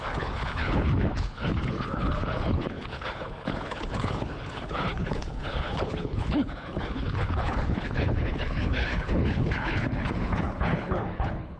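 Wind rushing over a helmet or handlebar action camera's microphone during a fast bike ride, with bumps and knocks from the ride and indistinct voices mixed in.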